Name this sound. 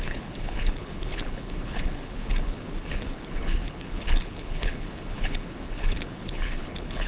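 footsteps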